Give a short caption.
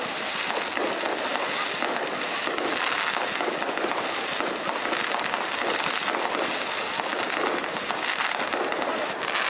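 Aerial fireworks display: a continuous, dense crackling and popping of many bursting shells, with little deep boom.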